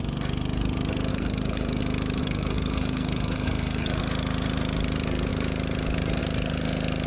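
Small boat motor on a wooden canoe running steadily at a constant speed, a low hum with a fast even pulse.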